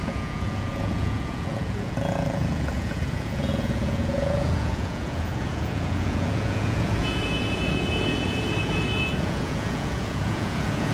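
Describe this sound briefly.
City bus riding through traffic, heard from on board: steady engine rumble and road noise.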